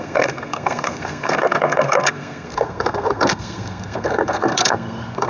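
Ratchet wrench with a 10 mm socket clicking, with small metal clinks of the socket and bolts, in several short bursts as the bolts holding the radio bracket are loosened.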